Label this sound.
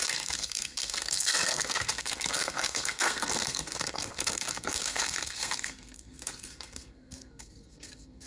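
card pack wrapper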